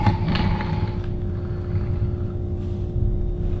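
A plastic measuring cup scooping dry oats from a plastic container: a few light scrapes and rattles in the first second or so, and a faint one later, over a steady background hum.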